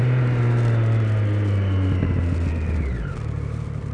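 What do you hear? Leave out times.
Motorcycle engine heard from on board, its revs falling steadily as the bike slows down.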